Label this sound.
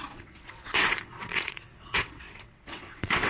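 dry food crunching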